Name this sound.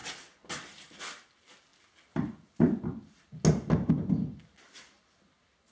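metal car parts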